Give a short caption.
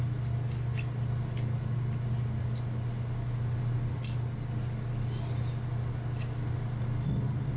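Scattered light clicks and ticks of a precision Phillips screwdriver and tiny screws being worked out of a MiniDisc player's plastic front cover, over a steady low hum.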